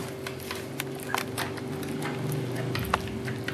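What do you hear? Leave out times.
Siberian Husky puppy gnawing a rawhide bone: irregular crunching clicks and snaps of its teeth on the hide.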